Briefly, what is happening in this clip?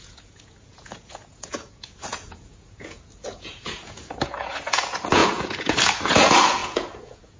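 Close-up handling of plastic slime containers and packaging: scattered sharp clicks and crackles.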